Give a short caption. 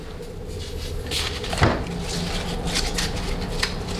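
A few light clicks and taps of small steel transmission valve parts being handled and set down on a workbench.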